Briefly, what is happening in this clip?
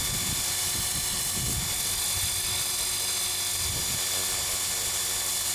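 450-size electric RC helicopter hovering in GPS position hold: a steady high-pitched whine of motor and rotors.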